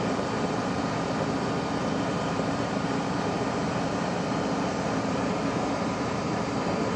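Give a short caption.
2012 Rheem 4-ton heat pump outdoor unit running in cooling mode: compressor and condenser fan running steadily, a constant rush of fan air with a low hum and a few held tones.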